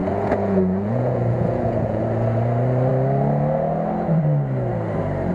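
Daihatsu Feroza's engine revving under load as it pulls out of a muddy stream, pitch rising about a second in, holding, dropping a little past four seconds and rising again near the end. Muddy water splashes off the front wheel at the start.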